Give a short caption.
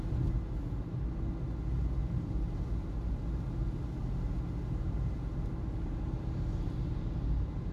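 Steady low road-and-engine rumble heard inside the cabin of a moving car.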